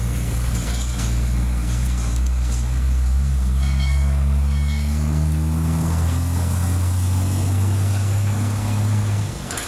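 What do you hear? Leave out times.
Heavy diesel truck towing a trailer passing close by on an uphill hairpin.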